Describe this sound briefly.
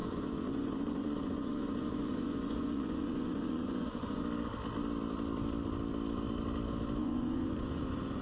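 Dirt bike engine pulling under way, its pitch holding, breaking and picking up again several times as the rider works the throttle and gears.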